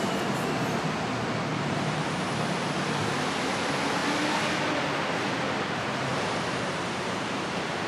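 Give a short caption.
BTS Skytrain electric train running through an elevated station, a steady rushing rail noise that slowly fades.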